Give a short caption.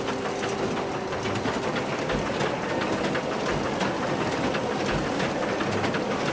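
Tractor engine and New Holland BB940 large square baler running under load while baling chaff (menue paille) from a pile, with a steady whine over the machine noise.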